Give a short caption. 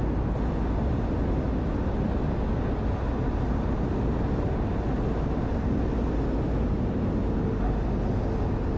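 Car driving along a street: engine running with tyre and road noise.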